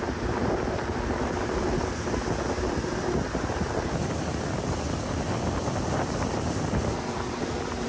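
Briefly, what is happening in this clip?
Wind buffeting the microphone over the steady hum of a motorboat under way, with water rushing past the hull.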